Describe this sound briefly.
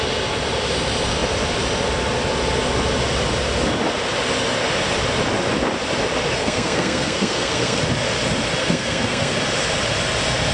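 Airliner engines running loud and steady, a dense rushing noise with a few faint steady tones through it.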